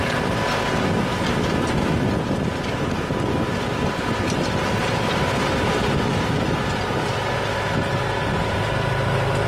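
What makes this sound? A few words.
tractor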